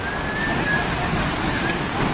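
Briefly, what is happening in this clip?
Steady rushing wash of rain and moving floodwater, an even noise that holds at one level throughout.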